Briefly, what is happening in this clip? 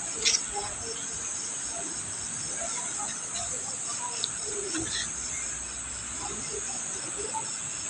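Crickets chirring steadily: a continuous high trill with a fast, even pulse. Faint scattered clicks and rustles sit beneath it.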